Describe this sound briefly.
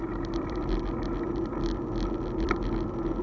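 Steady riding noise from a two-wheeler moving through city streets: a constant hum with many small rattles and clicks throughout.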